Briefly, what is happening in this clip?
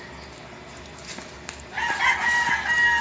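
A rooster crowing.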